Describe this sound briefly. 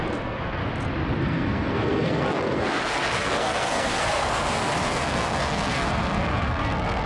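Lockheed Martin F-35 Lightning II's single afterburning Pratt & Whitney F135 turbofan at full afterburner on takeoff and climb-out.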